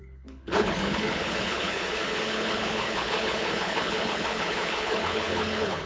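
A personal bullet-style blender's motor starts suddenly about half a second in and runs steadily for about five seconds as it purées parsley, green apple, cucumber and lemon with water into a smooth green drink. Near the end it winds down and fades out as the cup is released.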